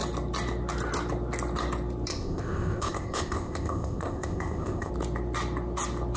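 Hand-pump olive oil spray bottle spritzing over and over: faint, short spritzes with a click, about two or three a second.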